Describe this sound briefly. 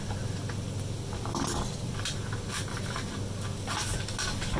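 Scattered light clicks and knocks of hard plastic parts of a Dyson vacuum powerhead being handled and its clipped-on back piece worked at.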